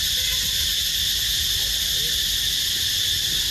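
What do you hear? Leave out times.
Steady, continuous high-pitched drone of an insect chorus, with a low rumble underneath.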